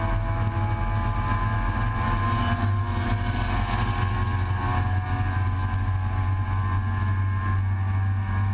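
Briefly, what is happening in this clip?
Race car engine at racing speed, heard from inside the open cockpit.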